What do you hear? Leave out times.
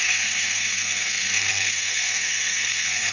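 A metal lathe runs with a steady motor hum while a single-point tool takes a finishing facing cut across a spinning cast iron weight.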